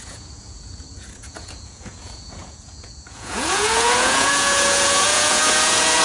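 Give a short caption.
Ego 56-volt brushless battery chainsaw running in two long spells: each time its motor spins up in a rising whine to a steady high pitch.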